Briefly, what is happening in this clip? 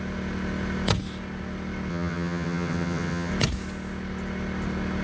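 Pneumatic nail gun driving nails into OSB subfloor sheathing.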